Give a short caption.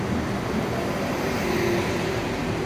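Diesel passenger train engines running, a steady low rumble.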